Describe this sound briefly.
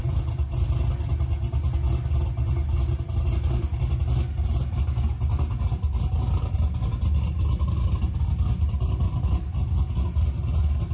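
Cammed 370-cubic-inch 6.0 LS V8 truck engine with longtube headers and dual 3-inch exhaust, running steadily at an even engine speed with a deep exhaust note and no revving.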